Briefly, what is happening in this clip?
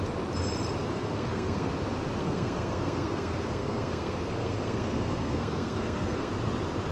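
Steady, even rushing of a spring-fed trout stream's flowing water.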